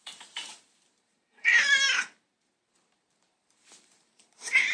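Domestic cat meowing for its breakfast: two loud calls, one about one and a half seconds in and a longer one near the end, with a few faint short sounds before the first.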